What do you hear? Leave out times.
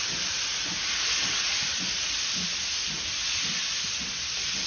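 Steam from the GWR Manor-class 4-6-0 Odney Manor hissing loudly past the carriages as the train runs, with a regular low beat underneath.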